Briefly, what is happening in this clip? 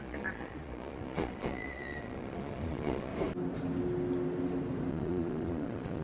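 Electric passenger train pulling into a station platform and stopping.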